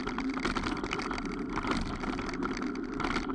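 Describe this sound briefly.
Mountain bike riding along a trail: steady rushing wind noise on the on-board camera's microphone along with tyre noise, and frequent small clicks and knocks from the bike.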